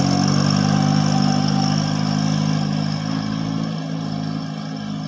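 Satoh S650G micro tractor engine running steadily as the tractor drives off, growing fainter as it moves away.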